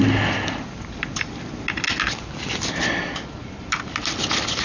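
Screwdriver driving a screw into the plastic case of a Makita lithium-ion power-tool battery pack: scattered light clicks and ticks as the tip engages and the screw turns, a few bunched together about two seconds in and again near the end.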